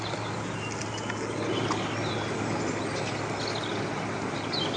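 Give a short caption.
Small birds chirping and singing on and off over a steady low rumble and hum.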